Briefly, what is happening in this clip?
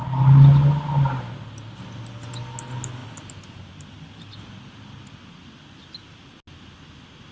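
Computer keyboard keys clicking in a quick run as a word of code is typed, with a few single clicks later.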